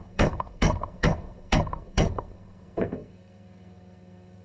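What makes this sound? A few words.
hammer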